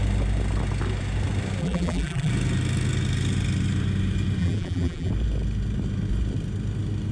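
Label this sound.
lawn mower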